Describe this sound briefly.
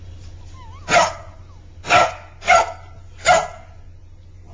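Border Collie puppy barking.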